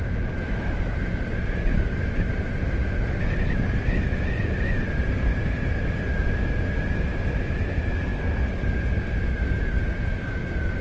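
Honda Hornet 900's inline-four engine running at a steady cruise through its newly fitted exhaust silencers, heard from a camera on the bike along with wind rumble. A steady high whine runs over it and sinks slightly near the end.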